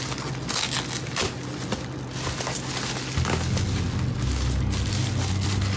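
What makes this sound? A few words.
bubble wrap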